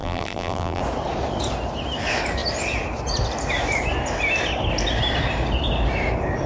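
Small birds chirping in the trees over a steady outdoor background noise. The chirps are clearest from about one and a half seconds in.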